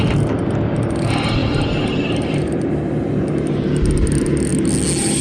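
Spinning reel being cranked against a hooked fish that pulls line off the drag, the drag buzzing in two spells, about a second in and again near the end.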